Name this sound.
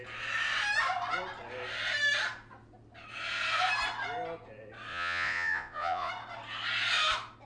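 chicken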